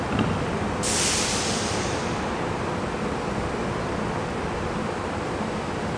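Steady rushing noise of a distant SEPTA commuter train approaching on electrified track. About half a second in, a sudden burst of hiss cuts in and fades away within about a second and a half.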